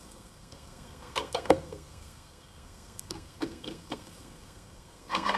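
Small clicks and taps of crocodile clips being fastened to copper wire on a plastic tub. About five seconds in, a short rush of noise, then a steady low hum starts as the 12 V 5 A power supply for rust-removal electrolysis comes on.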